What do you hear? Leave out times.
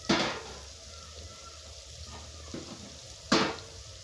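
Food sizzling in hot oil in a metal cooking pot while a metal spoon stirs it, scraping and knocking against the sides of the pot in sharp clicks, a few of them much louder.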